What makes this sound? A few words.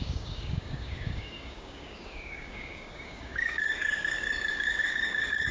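woodpecker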